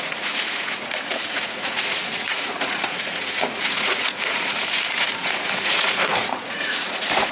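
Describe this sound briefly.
Plastic bubble-wrap packaging being cut open and pulled off a box by hand: a dense, continuous crinkling and crackling of plastic.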